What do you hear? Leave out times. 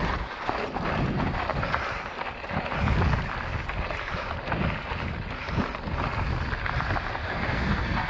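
Mountain bike rolling down a loose, rocky dirt trail: a steady rush of tyre and wind noise broken by frequent rattles and knocks as the bike runs over stones.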